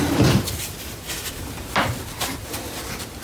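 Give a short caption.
Hand tools being handled on a steel workbench and in a tool bin: scattered sharp metal clacks and knocks with rustling and scraping between them.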